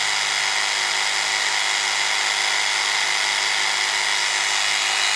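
DeWALT DCS335 20V barrel-grip jigsaw running steadily with no blade fitted, unloaded, its motor and plunger giving an even whir.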